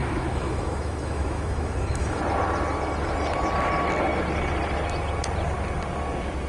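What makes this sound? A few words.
helicopter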